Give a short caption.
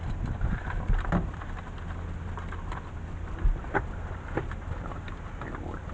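A steady low hum runs under scattered clicks and knocks from things being handled in a small aircraft's cockpit.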